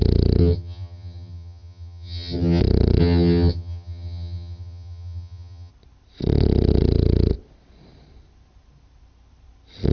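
French bulldog snoring in its sleep: four loud snores, each about a second long, coming roughly every three to four seconds with quiet breathing between.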